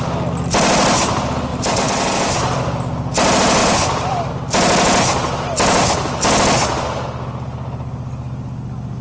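WWII German belt-fed machine gun firing blanks from a tripod in about seven short bursts of rapid fire, each under a second long, with brief pauses between them. The firing stops about six and a half seconds in.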